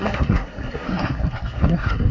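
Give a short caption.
Wind buffeting the microphone in uneven gusts over choppy water lapping against a small boat.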